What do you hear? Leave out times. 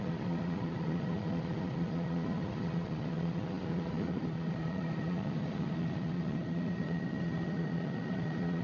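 Helicopter in cruise flight heard from inside the cabin: a loud, steady drone of engine and rotor with a constant high whine over it.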